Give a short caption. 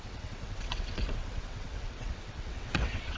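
Sit-on-top plastic kayak being paddled on calm water: a steady low rumble.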